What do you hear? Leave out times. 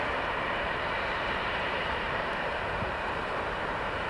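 Boeing 787-8's Rolls-Royce Trent 1000 turbofans at takeoff thrust, a steady jet roar that slowly fades as the airliner accelerates away down the runway.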